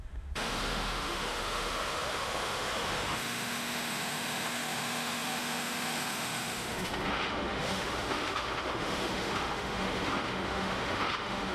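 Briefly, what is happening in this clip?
Dump truck's diesel engine running steadily under load to work the hydraulic hoist while the bed tips, with crushed limestone gravel sliding and pouring out of the bed in a continuous rushing hiss. The sound changes abruptly a few times.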